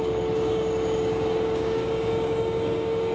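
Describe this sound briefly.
Karosa B951E city bus with a Voith four-speed automatic gearbox, heard from on board while driving: its engine and drivetrain whine rises and drops back several times as the bus pulls away and shifts.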